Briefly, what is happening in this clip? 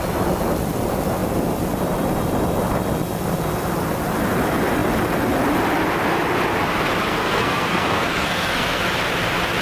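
Drone's motors and propellers humming steadily, heard on its own onboard microphone.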